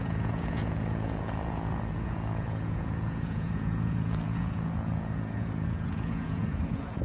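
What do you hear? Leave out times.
Helicopter drone, steady and continuous with a pulsing low rotor chop, easing off a little over time.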